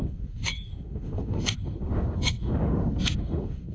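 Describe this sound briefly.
Hammer driving a metal trap stake into the ground.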